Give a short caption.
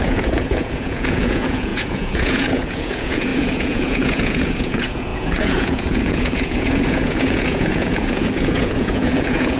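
Mountain bike riding fast down a rough dirt and stone trail: tyres rumbling over the ground and the bike clattering and knocking over bumps.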